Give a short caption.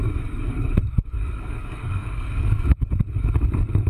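Wind buffeting the board-mounted microphone and sand hissing under a sandboard ridden head-first down a dune.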